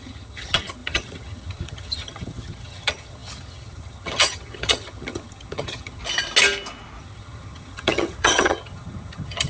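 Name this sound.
hand tools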